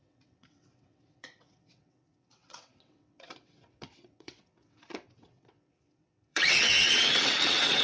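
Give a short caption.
Small electric food chopper: a few plastic clicks as the bowl and lid are handled and the lid is fitted.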